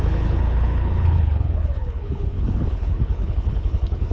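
Engine of a small motor vehicle: its pitch falls as it slows, and it then idles with a steady, regular throb.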